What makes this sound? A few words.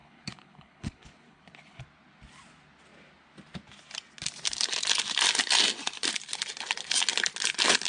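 card pack wrapper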